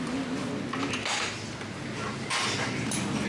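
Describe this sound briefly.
Metal clinks and knocks of tools and wheel parts as the front wheel of an enduro motorcycle is worked on during a tyre change.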